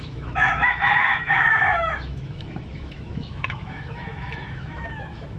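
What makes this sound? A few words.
rooster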